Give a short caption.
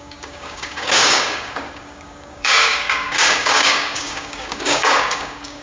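Plastic push clips being pried out of a pickup's front bumper filler panel.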